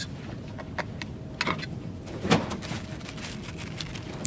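Scattered light clicks and knocks of hand tools being handled and set down on a workbench, the loudest knock about two and a half seconds in.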